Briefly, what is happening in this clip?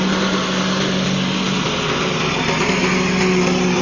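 Lawn mower engine running steadily under load, its pitch shifting slightly now and then.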